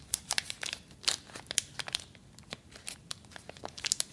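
Crinkly wrapper of an individually wrapped tampon crackling as it is turned and pinched between the fingertips, in many quick, irregular crackles.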